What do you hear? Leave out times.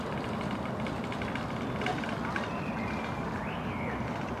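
Steady hum of road traffic.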